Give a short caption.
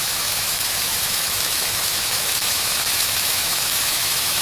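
Curry simmering and sizzling in a steel pan: a steady hiss that begins and ends abruptly.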